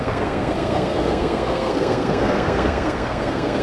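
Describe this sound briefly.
Small waves of a bay washing and splashing against the rocks of a seawall, a steady rush of water noise with wind buffeting the microphone.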